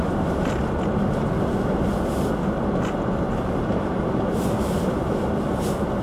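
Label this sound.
car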